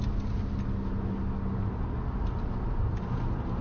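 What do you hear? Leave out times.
Audi A6 3.2 FSI quattro's V6 engine and road rumble heard from inside the cabin at speed.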